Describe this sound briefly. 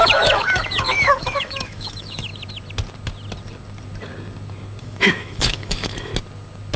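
Chickens clucking, with small birds chirping.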